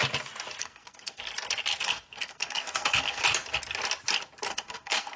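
Plastic and die-cast parts of a transforming robot figure being handled and pushed together: a run of irregular small clicks and knocks as tabs are worked into their slots, the strongest knock about three and a half seconds in.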